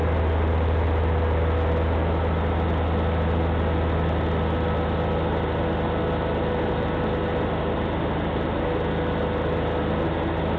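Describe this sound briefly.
Liebherr 974 tracked excavator's diesel engine running steadily.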